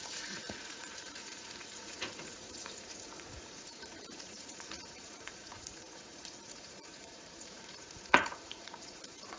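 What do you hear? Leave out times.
An egg sizzling in hot bacon grease in a cast-iron skillet, a steady frying hiss, with scrapes of silicone spatulas as the egg is lifted and flipped.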